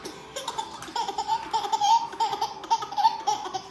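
A toddler laughing hard, starting about half a second in: a long string of short, high-pitched 'ha-ha' bursts, several a second.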